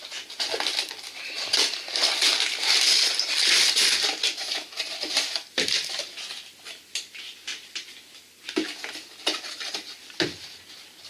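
A small cardboard Lego box being opened and emptied: plastic bags full of bricks and a paper instruction booklet sliding out, crinkling and dropping onto the table. The rustling is heaviest about one and a half to four and a half seconds in, then thins to scattered light rustles and taps.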